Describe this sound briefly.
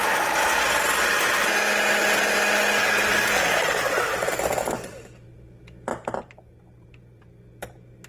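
Electric hand mixer whipping egg whites into meringue in a glass bowl.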